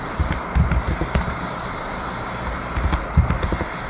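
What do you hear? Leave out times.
Typing on a computer keyboard: irregular keystrokes in short quick runs, with a few louder single clicks.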